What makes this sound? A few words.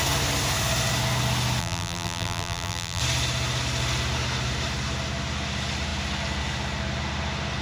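coal train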